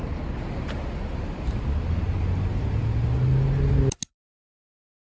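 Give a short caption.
A vehicle's engine running with a low rumble.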